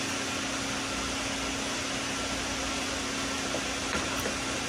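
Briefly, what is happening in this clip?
Steady hum of an ice maker running, loud enough to fill the room, with a few faint light clicks over it.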